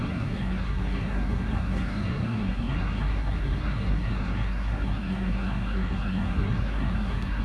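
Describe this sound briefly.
Diesel engine of a Dennis Eagle refuse truck idling steadily, heard from inside the cab.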